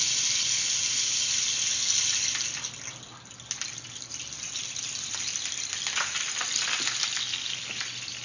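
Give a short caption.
Long rainstick held upright, its filling trickling down through the tube in a steady rain-like hiss.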